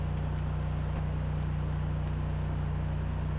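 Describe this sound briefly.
An engine runs steadily.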